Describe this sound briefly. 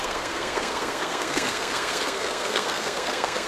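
River water rushing steadily, an even noise throughout.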